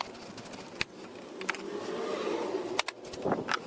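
Ratchet wrench with a 10 mm socket clicking on a car battery terminal nut, then metal clicks and scraping as the loosened terminal clamp is worked off the battery post.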